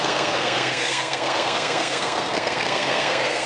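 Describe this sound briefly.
Heaps of black clams in their shells sliding and clattering from a wide metal basin into a large metal cooking pot: a dense, continuous rattle of shell on shell and on metal.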